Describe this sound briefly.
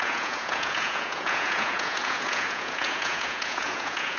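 A group of people clapping their hands continuously.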